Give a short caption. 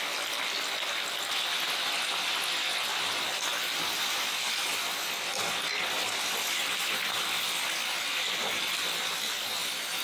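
Corn-starch-coated potato sticks deep-frying in oil at 160°C.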